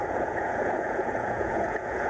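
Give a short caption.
Muffled underwater pool sound heard from a submerged camera: a steady rushing and bubbling wash with splashes from swimmers moving through the water.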